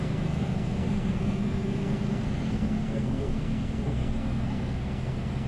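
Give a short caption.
Interior sound of a MAN NG313 articulated bus on the move: its MAN D2866 six-cylinder diesel (310 hp) and ZF 5HP592 five-speed automatic gearbox running as a steady drone heard from the passenger cabin, with the engine note shifting slightly in pitch now and then.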